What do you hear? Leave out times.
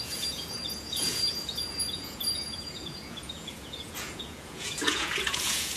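Cow being hand-milked into a steel pot: milk squirts hitting the pot in quick runs of spurts, in three spells with pauses between.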